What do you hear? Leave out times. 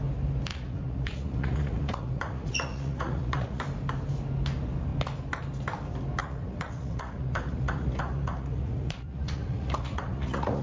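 Table tennis balls clicking.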